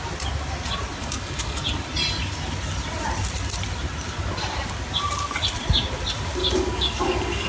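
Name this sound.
birds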